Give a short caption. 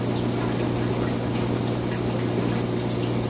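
Reef aquarium equipment running: a steady low pump hum under constantly trickling, bubbling water with faint little drips.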